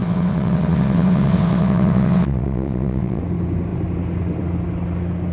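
A boat engine running steadily under way, with water rushing past the hull. About two and a half seconds in, the sound abruptly turns quieter and duller.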